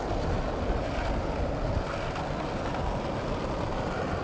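Skateboard wheels rolling over asphalt, a loud steady rumble.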